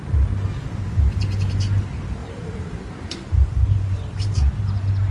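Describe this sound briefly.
Low rumbling on the phone's microphone coming and going in bursts, with several short runs of faint, high chirps.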